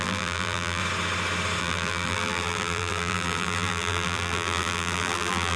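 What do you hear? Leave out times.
Diesel engine of a Fiat-Hitachi wheeled excavator running steadily as it digs and loads soil.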